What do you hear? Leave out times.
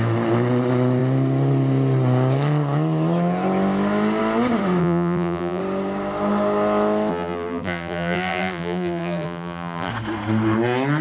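Rally car engines revving hard through a tight hairpin, one car after another. The engine note repeatedly climbs, drops and climbs again as the cars brake, change gear and accelerate away.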